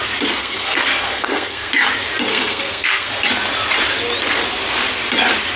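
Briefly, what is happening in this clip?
Squid balls frying in hot oil in a metal wok, a steady sizzle.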